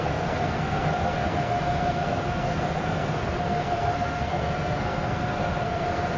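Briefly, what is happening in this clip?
Cooling fans of a Cray XE6/XK7 supercomputer's cabinets running.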